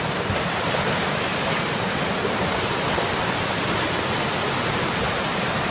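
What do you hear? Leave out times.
A rain-swollen river in flood, its muddy water rushing and churning over rocks in a loud, steady roar of whitewater.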